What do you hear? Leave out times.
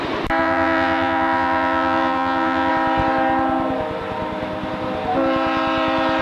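Freight cars rolling past, with steady wheel-on-rail noise and clickety-clack.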